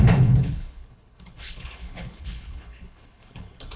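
Trading cards being slid by hand across the tabletop break mat: a low rubbing slide in the first second, then a few faint taps and handling clicks as the cards are set down.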